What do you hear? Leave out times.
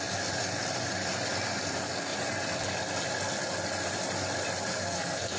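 Mutton keema sizzling steadily in an open aluminium pressure cooker on a gas flame as it is fried down.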